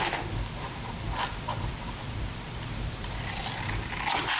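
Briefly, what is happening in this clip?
Scissors snipping the corners of a paper book cover, with paper rustling.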